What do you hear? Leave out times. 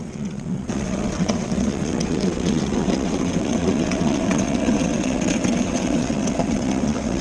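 N-scale model train running on the layout track: a steady rumble of its small motor and wheels with rapid fine clicking over the rails.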